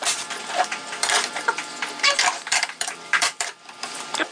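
Aluminium cooking pot clattering with sharp, irregular clinks and knocks as raw chicken pieces are mixed in it.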